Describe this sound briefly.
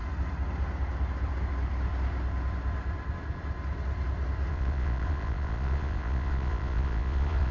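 A lead consist of GE C44-9W diesel-electric locomotives passing close by with a heavy, steady low engine rumble.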